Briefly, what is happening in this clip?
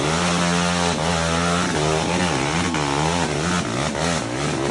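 Sport ATV engine revving as the quad climbs a rutted dirt trail, its pitch rising and falling again and again with the throttle.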